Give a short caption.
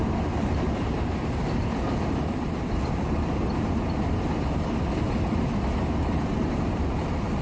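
Cabin sound of a 2017 Blue Bird Vision propane school bus driving at road speed: its propane Ford V10 engine running steadily under loud road and wind noise.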